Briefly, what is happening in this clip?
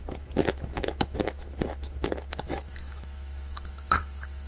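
Chalk crunching between teeth: a block of chalk being bitten and chewed in clusters of sharp, dry crunches, over a steady low hum.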